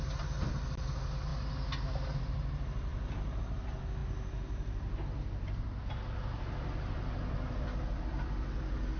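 Heavy diesel engine running steadily at constant speed, with a few faint clicks over it.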